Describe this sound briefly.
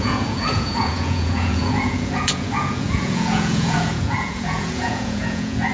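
A dog barking repeatedly in short yaps over a low steady hum.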